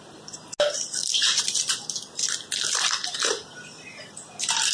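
A block of cheese being grated on a small handheld metal grater over a masala papad: clusters of short, crisp rasping strokes.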